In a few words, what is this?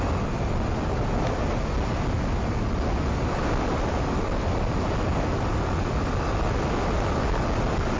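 motorcycle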